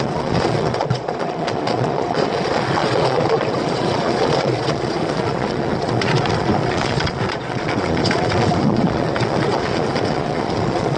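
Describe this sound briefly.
Wind on the microphone and sea noise around a small open boat, with scattered knocks, clicks and splashes as a lobster pot is hauled up over the side, dripping, and handled against the gunwale.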